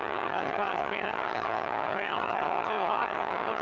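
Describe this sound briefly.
A football crowd in the stands, many voices shouting and calling out over one another in a steady din.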